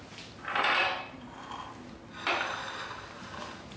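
Kitchen clatter of crockery and utensils being handled on a counter during plating: a brief scraping swell about a second in, then a sharp knock at about two and a half seconds that fades away.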